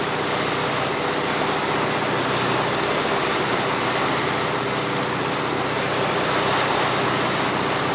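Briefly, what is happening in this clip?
A boat's engine running steadily at an even pitch, with a constant rushing noise of water and wind over it.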